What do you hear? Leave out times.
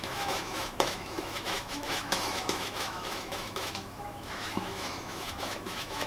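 Silvertip badger shaving brush working soap lather over a stubbled face: faint, quick swishing strokes.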